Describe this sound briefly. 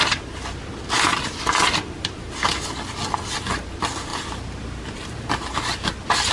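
Paper banknotes handled and sorted by hand.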